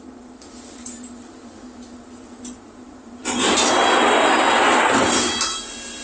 Soundscapes > Urban
Recording inside the train at Blackfriars on District Line. Sounds of standard announcement including the iconic "Mind the gap" at the stop and in between station, sounds of doors opening and closing and ambiant sounds. Recorded on a Samsung A02 phone on May 9, 2025 ; at 10:16 a.m.
ambient, London-underground